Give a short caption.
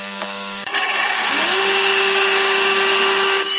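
A benchtop hollow-chisel mortiser's motor runs with a steady hum while the chisel is plunged again and again into pine, giving irregular knocks and scraping.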